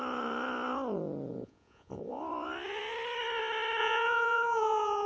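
Tabby cat yowling, a defensive threat call: a first yowl that drops in pitch at its end, then, about two seconds in, a long drawn-out yowl that rises and then holds steady.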